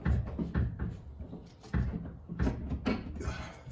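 About five dull knocks and clunks as a gas strut is forced by hand onto its metal mounting bracket on a Murphy bed mechanism, the parts a stiff push-on fit.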